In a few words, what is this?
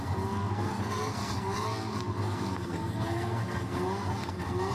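car engines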